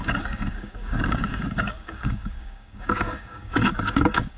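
Rustling and knocking as a driver climbs into a go-kart right beside its mounted camera: clothing brushes past the microphone, then comes a quick cluster of sharp knocks about four seconds in.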